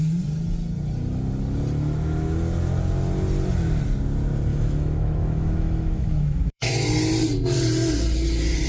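Hemi V8 muscle-car engines accelerating on the road, heard from inside a car's cabin, the engine note rising in pitch as they pull. The sound cuts out for an instant about six and a half seconds in, then another rise follows.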